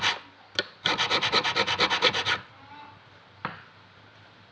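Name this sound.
fret file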